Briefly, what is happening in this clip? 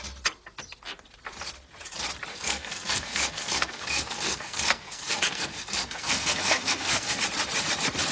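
The engine of a 1902 Wolseley being hand-cranked to start with its starting handle set on half compression.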